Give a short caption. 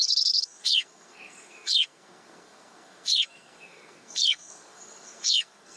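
House sparrow chirping.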